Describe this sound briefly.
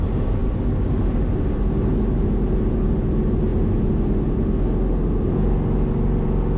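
Twin-turbocharged Ford Mustang 4.6-litre two-valve V8 heard from inside the cabin while driving.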